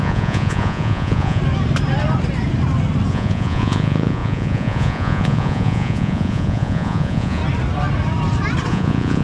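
Busy street crowd chatter over a steady low rumble of nearby motor traffic, with a few short sharp knocks.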